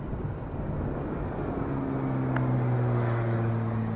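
Engine drone of a small aircraft flying overhead. It comes in about two seconds in as a steady low hum, drifting slightly lower in pitch, over a constant rush of surf and wind.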